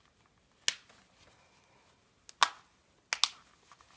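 Snap fasteners on a cloth nappy's waistband being pressed shut: a sharp click about a second in, then two quick pairs of clicks in the second half.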